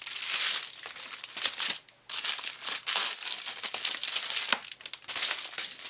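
Plastic packaging bag crinkling and rustling as it is torn open and a foam keyboard wrist rest is pulled out of it, with a brief pause a little over one and a half seconds in and a couple of sharp clicks in the second half.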